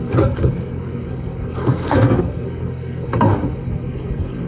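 Old rear spoiler being pried off a 2015 Mustang GT's trunk lid: a handful of sharp pops as its mounting clips and studs snap free of the lid, the loudest about two seconds in.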